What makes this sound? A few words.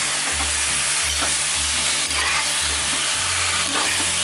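frying meat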